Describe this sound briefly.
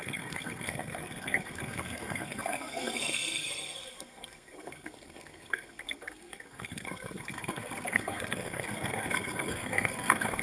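A scuba diver breathing through a regulator underwater.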